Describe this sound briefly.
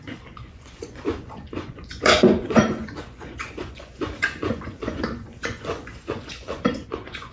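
Eating at a table: spoons and chopsticks tapping and scraping ceramic bowls.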